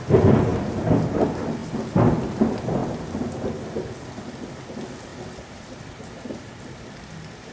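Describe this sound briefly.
Thunderstorm: steady rain with loud thunderclaps and rolling rumbles.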